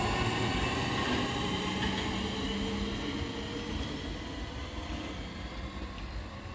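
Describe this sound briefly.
Southeastern Class 465 Networker electric multiple unit accelerating away: its traction motors give a whine of several tones that slowly rises in pitch over the rumble of wheels on track.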